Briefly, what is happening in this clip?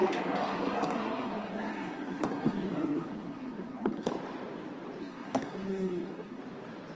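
Tennis rally on a grass court.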